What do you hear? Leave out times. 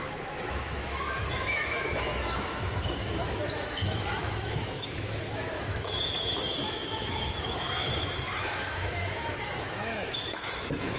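Floorball play in an echoing sports hall: repeated knocks and clacks of sticks, ball and feet on the court, with children's shouts and voices throughout.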